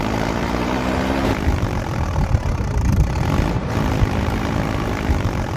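Tractor engine running, its pitch rising and falling twice, under a loud rushing noise.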